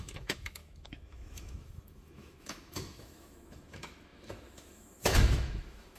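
Screen door and house door being opened, with several sharp latch and handle clicks in the first second and a few knocks after. About five seconds in comes a louder, heavy thump as a door shuts.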